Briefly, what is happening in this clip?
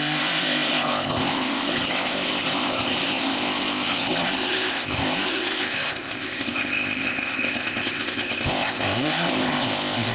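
Stihl MS 880 two-stroke chainsaw, on a 105 cm bar with 3/8 chain, running under load as it rips along an oak log in a chainsaw mill, its pitch wavering with the load.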